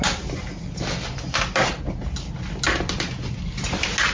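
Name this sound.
strap handling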